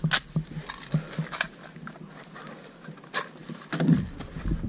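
An M4 carbine being handled between shots, with scattered metallic clicks and knocks of the rifle and the soldier's gear. The loudest click comes about a third of a second in.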